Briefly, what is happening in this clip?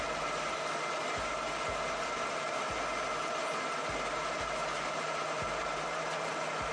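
Cabin noise of a de Havilland Canada DHC-6 Twin Otter in flight: the steady drone and whine of its PT6A turboprop engines and propellers, with an uneven low rumble underneath.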